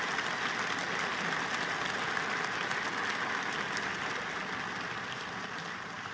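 Audience applauding, a dense crackle of many hands clapping that slowly dies away toward the end.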